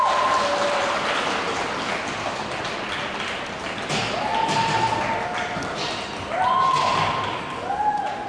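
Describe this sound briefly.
Spectators applauding as a figure skater takes the ice. Through the clapping come long, high-pitched cheering calls from a few voices.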